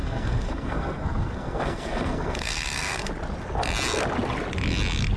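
Fishing reel's drag buzzing in four short runs about a second apart, starting about two and a half seconds in: a hooked fish is pulling line off the reel. Steady wind rumble on the microphone underneath.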